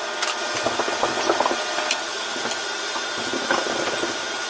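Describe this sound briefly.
Scattered light clicks, knocks and short rattles of a hand screwdriver and small hinge screws as the hinges are screwed onto a wooden pine cabinet.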